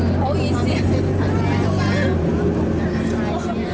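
People talking inside a moving bus, over the bus engine's steady low drone, which drops away about two and a half seconds in.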